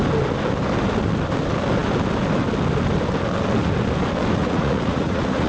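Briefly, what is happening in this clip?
Brushless outrunner motor driving an 8-inch propeller on an RC plane in flight, a steady loud drone heard through the onboard camera's microphone with heavy wind rush over it.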